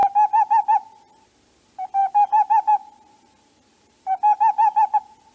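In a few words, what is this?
owl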